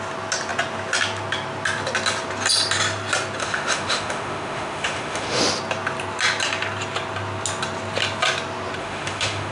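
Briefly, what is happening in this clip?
Hands handling the removed bottom cover of an Intel NUC mini PC, with its drive bracket: irregular small clicks and taps of metal and plastic parts, some louder snaps among them.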